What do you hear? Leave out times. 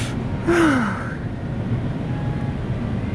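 A man's audible breath out.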